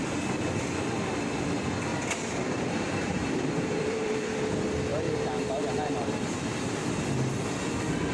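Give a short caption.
Steady, loud machinery noise from a running plastic injection moulding machine and its conveyor belt.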